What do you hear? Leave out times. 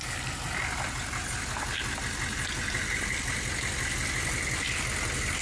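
Pickup truck engine running steadily at low revs, slowly growing louder.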